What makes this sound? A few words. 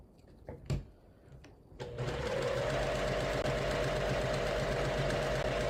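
sewing machine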